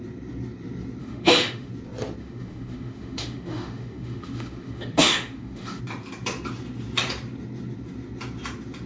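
A woman with a long-standing unexplained cough coughs twice, a few seconds apart, shortly after a steroid inhaler dose. Small clicks of handling come between, over a steady low hum.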